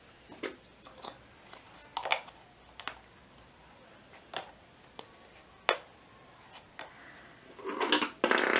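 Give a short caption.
Handling noise of a toy RC car's rubber tyre being fitted onto its plastic wheel hub: scattered plastic clicks and taps.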